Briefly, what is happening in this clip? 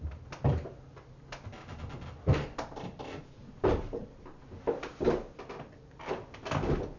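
Footsteps of a man walking slowly down an indoor staircase.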